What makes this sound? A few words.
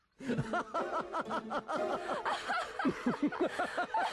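laughter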